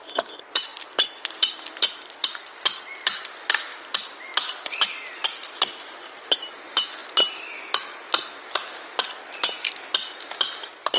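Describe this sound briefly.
Small hand axe hewing a birch blank held upright on a log.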